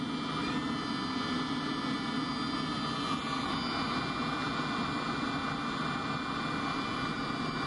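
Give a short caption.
Webasto diesel heater running steadily at full power: the steady rush of its combustion-air fan and burner.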